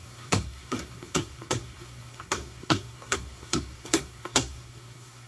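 Quick alternating toe taps on the bottom stair step: about eleven light knocks, roughly two and a half a second, that stop about a second before the end. A steady low hum runs underneath.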